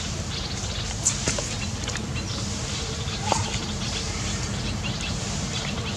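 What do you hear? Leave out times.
Outdoor woodland ambience with a steady hiss, faint bird chirps and a few short clicks.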